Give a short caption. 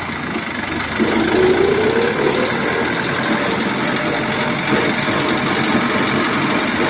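A steady engine-like running sound.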